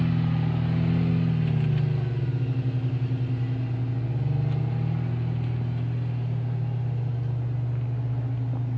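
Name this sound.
truck engine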